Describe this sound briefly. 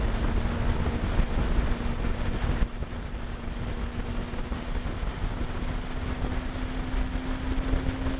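Motorcycle engine at a steady motorway cruise.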